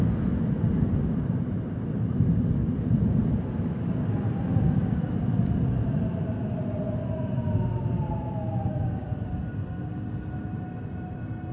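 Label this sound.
subway train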